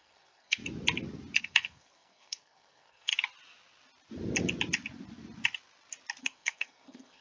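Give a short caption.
Typing on a computer keyboard, in short irregular runs of key clicks.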